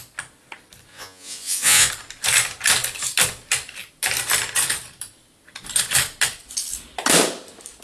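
Irregular clicking and clattering of small tools and parts being picked up and set down on a workbench mat as someone searches for a tool, with one louder sharp knock about three-quarters of the way through.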